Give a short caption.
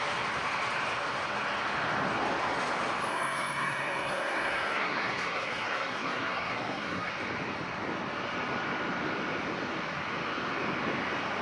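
Airbus A330-200's Rolls-Royce Trent 700 turbofans at takeoff thrust.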